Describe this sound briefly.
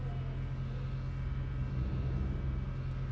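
Semi-truck tractor unit's diesel engine droning steadily while driving, heard from inside the cab.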